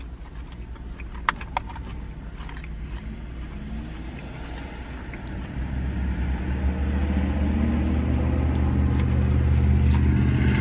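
A motor vehicle's engine grows steadily louder from about halfway through, a low droning hum building as it comes close, heard from inside a car. A couple of light clicks come about a second in.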